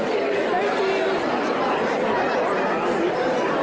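Many people talking at once in a room: overlapping, indistinct conversation with no single voice standing out.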